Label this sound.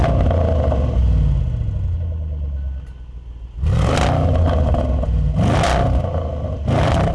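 car exhaust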